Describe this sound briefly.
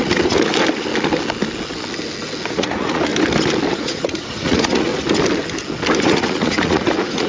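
Mountain bike descending a rough enduro trail: tyres running over dirt, roots and rocks, with a constant rattle and clatter from the bike.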